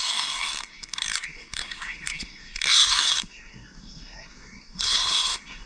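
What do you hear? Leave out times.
Fishing reel cranked in four short bursts of ratcheting whirr.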